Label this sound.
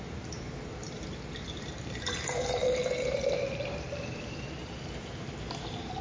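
liquid pouring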